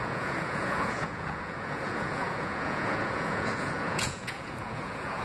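R160B subway train running as it rolls slowly along the station platform and slows to a stop, with a short sharp hiss about four seconds in.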